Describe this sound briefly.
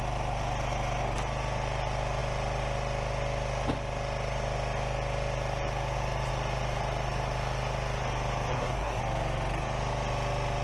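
Small gas engine of a Craftsman 27-ton log splitter running steadily while its hydraulic ram drives the wedge through a large firewood round.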